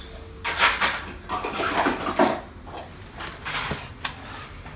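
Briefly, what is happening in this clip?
Whirlpool front-load washer running a cycle, with irregular clicks and knocks over a faint low hum.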